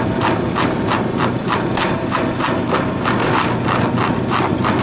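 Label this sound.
puffer fish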